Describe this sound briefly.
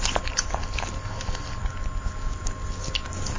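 Close-miked chewing of a soft, sticky cream cake: wet mouth clicks and smacks come at irregular moments as the cake sticks to the roof of the mouth, over a steady low hum.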